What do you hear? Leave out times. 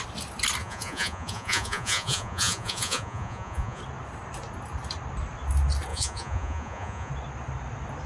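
Sharp metal clicks and clacks from a Steadicam docking stand being handled and assembled as its legs are opened and its parts locked into place.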